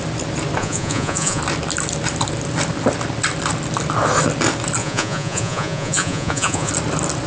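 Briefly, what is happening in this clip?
Close-miked eating sounds: chewing with many small wet mouth clicks, and fingers squishing yellow pulao rice into chicken curry gravy.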